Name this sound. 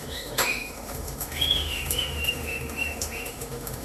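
bird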